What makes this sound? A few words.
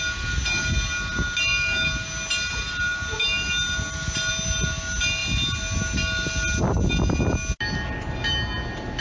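steam locomotive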